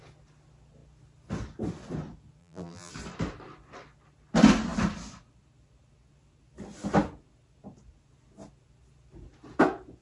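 Rummaging in a small wooden nightstand: a string of short knocks and rattles as things are handled and shifted around in it, the loudest about four and a half seconds in.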